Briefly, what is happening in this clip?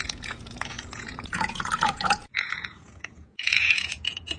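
A string of short food-prep sounds: a metal spoon moving among gummy candies in a ceramic bowl.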